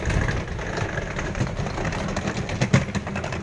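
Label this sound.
traffic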